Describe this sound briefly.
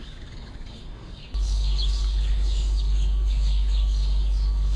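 Small birds chirping over and over.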